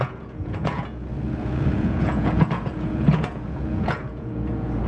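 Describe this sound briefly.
Mini excavator's diesel engine running steadily while its bucket digs, with several sharp knocks and clunks at irregular moments from the bucket and linkage striking rocky earth.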